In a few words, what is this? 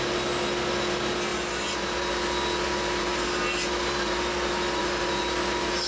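table saw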